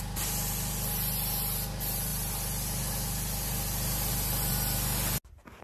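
Compressed-air paint spray gun spraying paint: a loud, steady hiss over a low steady hum, dipping briefly twice in the first two seconds. It cuts off abruptly about five and a half seconds in.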